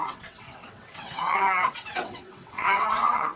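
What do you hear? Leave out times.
Animal calls from African wild dogs fighting a spotted hyena.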